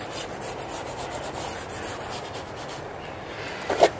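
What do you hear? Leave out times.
A fine (000) steel wool pad scrubbing the wet rubber whitewall of a tire coated in bleach-white whitewall cleaner: a steady rubbing scrub.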